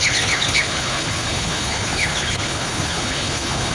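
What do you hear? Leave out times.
Small cascade waterfall splashing into a pond, a steady rush of water.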